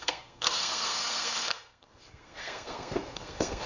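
A power drill with a socket spinning out an engine's main bearing cap bolt, which runs for about a second after a few metal clicks as the socket is set on the bolt. The bolt is being backed out after torquing so the cap can be lifted to read the Plastigage. Light metallic handling noises follow.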